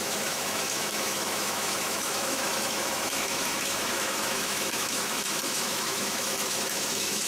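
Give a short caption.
Z scale model freight train rolling past on its track: a faint, steady rushing noise with scattered light clicks from the wheels on the rails.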